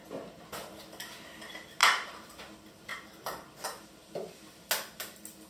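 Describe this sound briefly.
Kitchen bowls and utensils knocking and clinking on a countertop as they are handled and moved about, in a series of separate sharp knocks.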